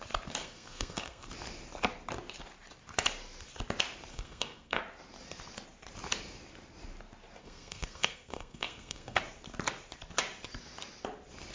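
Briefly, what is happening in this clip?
Tarot cards shuffled by hand and laid down on a tabletop: runs of quick card clicks and slaps, with pauses between the runs.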